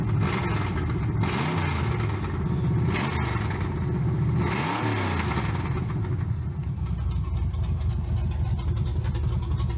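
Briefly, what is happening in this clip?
Lifted 1977 Chevy Scottsdale pickup's V8 engine is revved in several short blips, rising and falling in pitch.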